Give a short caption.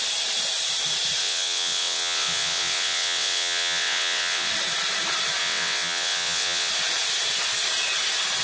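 Large band saw cutting through a timber beam: a steady, loud hiss.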